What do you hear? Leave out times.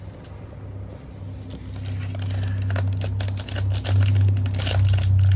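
Cellophane wrapper on a stack of trading cards crinkling and tearing as gloved hands handle it and peel it open.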